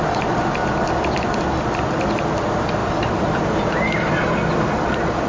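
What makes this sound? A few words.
bird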